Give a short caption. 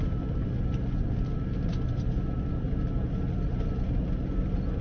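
Semi truck's diesel engine running under way, heard from inside the cab.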